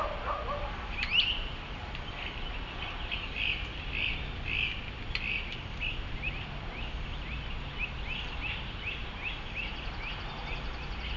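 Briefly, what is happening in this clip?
Wild songbirds chirping and trilling continuously.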